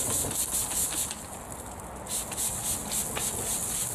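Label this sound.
spray bottle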